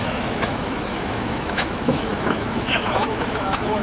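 Steady outdoor background rumble on body-worn camera microphones, with a few small clicks and knocks and faint voices in the distance.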